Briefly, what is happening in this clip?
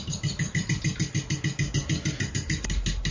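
Hand-beating mayonnaise (egg yolk and olive oil) in a jug, a utensil whisking quickly against the sides.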